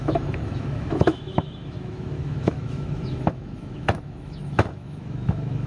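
Heavy meat cleaver chopping through roast pork ribs on a round chopping block: about nine sharp, irregularly spaced chops.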